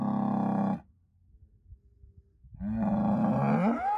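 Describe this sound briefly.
Angus bull bellowing: three long, loud bellows, the later two climbing from a low note to a high strained one and falling away.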